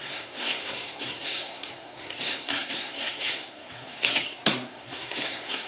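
Hands rolling a rope of pelmeni dough back and forth on an oilcloth tablecloth: faint, repeated soft swishing, with a couple of light knocks a little past halfway.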